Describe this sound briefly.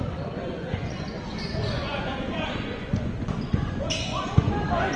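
A basketball being dribbled and bouncing on a hardwood gym floor during play, the thuds echoing in the large hall, with many voices of players and spectators.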